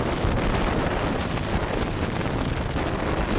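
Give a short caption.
Heavy wind buffeting the microphone, mixed with the rush of the bow wave and spray from a K130 corvette running at about 26 knots.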